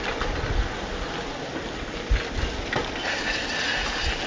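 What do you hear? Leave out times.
Riding noise from a bike on the move: a steady rattling noise with scattered clicks and a few heavy thumps.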